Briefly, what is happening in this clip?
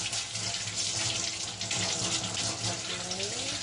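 Tap water running into a kitchen sink, splashing over basil leaves being rinsed under it.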